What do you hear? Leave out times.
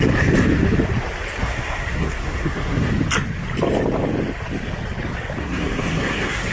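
Wind buffeting the microphone in gusts, over small waves washing and lapping at the river's edge.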